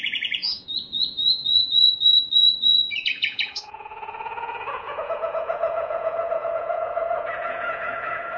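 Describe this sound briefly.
A run of varied bird calls one after another: a few quick chirps, a held whistle, buzzy notes, small falling notes.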